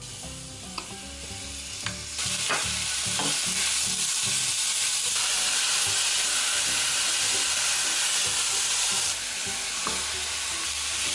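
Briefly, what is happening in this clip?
Diced vegetables and rice sizzling in sesame oil in a pot while a wooden spoon stirs and scrapes them, with a few light knocks of the spoon.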